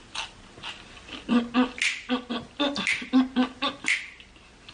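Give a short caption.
Crisp clicks of a tortilla chip being chewed.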